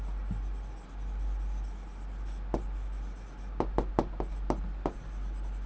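Stylus writing on an interactive board's screen: soft strokes with a series of sharp taps, most of them in the second half, over a steady low electrical hum.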